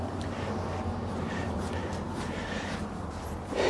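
Soft brush strokes on a horse's coat over a steady low hum, with a short breathy burst near the end.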